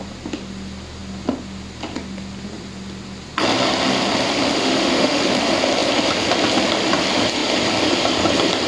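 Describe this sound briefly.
A few plastic clicks as the bowl and lid of an electric food chopper are fitted.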